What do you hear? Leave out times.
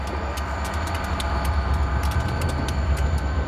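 Several diesel-electric freight locomotives standing and idling, a steady low engine rumble with scattered sharp clicks over it.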